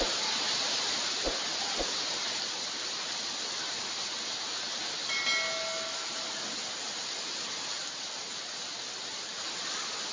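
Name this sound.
rain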